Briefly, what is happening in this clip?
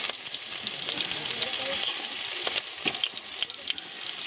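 Whole spiny lobsters sizzling in hot oil in an aluminium pot. A few sharp knocks sound as the shells are turned by hand against the pot.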